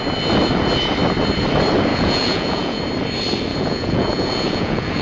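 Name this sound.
helicopter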